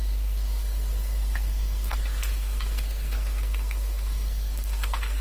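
Computer keyboard typing: a few scattered clicks around two seconds in, then a quick run of keystrokes near the end, over a steady low hum.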